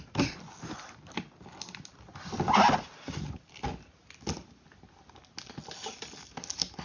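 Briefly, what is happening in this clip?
Cardboard and plastic toy packaging being crinkled, scraped and torn by hand, with scattered sharp clicks as fingers and nails pry at a box that is hard to get open.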